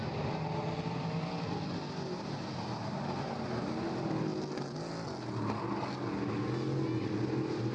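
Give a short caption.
Several dirt-track race car engines running hard around the oval, their pitch rising and falling as the cars go through the turns.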